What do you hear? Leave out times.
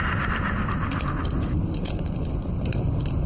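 Log fire crackling in a fireplace over a low wind that slowly swells and fades.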